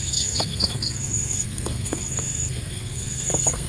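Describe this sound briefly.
An insect calling.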